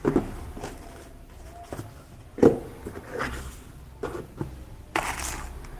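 Handling noises as a sunglasses case is lifted out of a cardboard box and opened: scattered light knocks and taps, the loudest about two and a half seconds in, and a brief rustle near the end.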